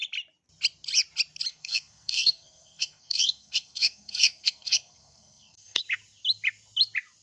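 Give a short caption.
Long-tailed shrike (cendet) calling.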